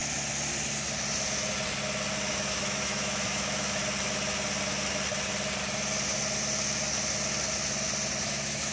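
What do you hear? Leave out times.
1962 Allis-Chalmers D10 tractor's four-cylinder engine running steadily at an even speed.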